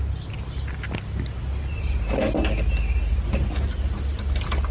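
Small metal parts of a 1950s David Bradley chainsaw's recoil starter clicking and scraping as they are fitted back together by hand, with a louder clatter about two seconds in.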